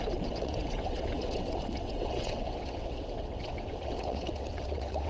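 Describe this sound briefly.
Stream water trickling and gurgling.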